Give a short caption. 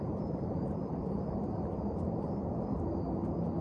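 Steady low outdoor background rumble with faint drifting hum, and a faint high steady trill throughout.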